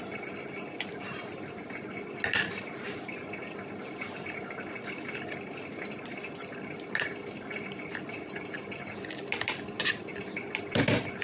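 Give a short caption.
A chef's knife knocks and taps on a plastic cutting board as garlic cloves are crushed and peeled: scattered sharp clicks.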